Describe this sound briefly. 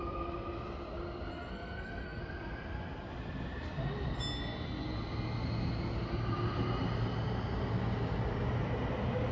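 Sotetsu 20000 series electric train accelerating in a tunnel, heard from the driver's cab: the traction motors whine in several tones that climb steadily in pitch, while the rolling noise of the wheels on the track grows louder throughout.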